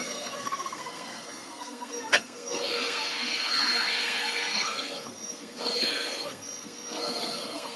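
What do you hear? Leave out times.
Hoover Power Scrub upright carpet cleaner running on carpet, a steady motor whine under a rushing suction sound.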